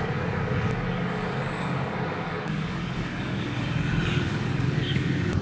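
Steady low hum and rumble.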